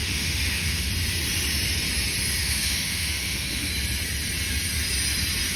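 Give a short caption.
A freight train of covered hopper cars rolling past: a steady rumble and hiss of wheels on the rails, with no horn or sharp impacts.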